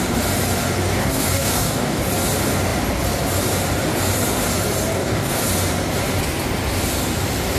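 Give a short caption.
Steady din of seafood-processing machinery running, a constant low hum under a wash of noise, with irregular metallic clinks and clanks from the chain conveyor and plastic baskets.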